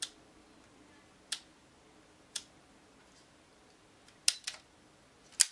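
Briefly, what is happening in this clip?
Canon EOS Rebel SL2 DSLR shutter firing.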